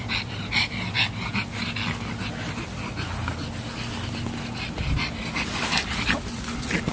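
Boston Terrier panting in short, irregular breaths as she noses after a ball across grass.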